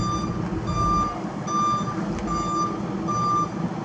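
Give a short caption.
Heavy truck's diesel engine running steadily under way, heard from inside the cab.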